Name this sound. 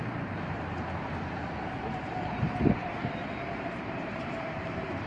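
traffic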